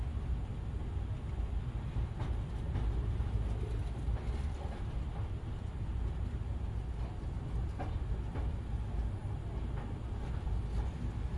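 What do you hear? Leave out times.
Steady low rumble of a moving passenger train, heard from on board as it crosses a river bridge.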